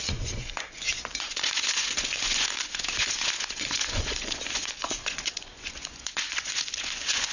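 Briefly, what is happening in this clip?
Blocks of gym chalk crunching and crumbling as bare hands squeeze and break them in a bowl of loose chalk powder, a dense crisp crackle.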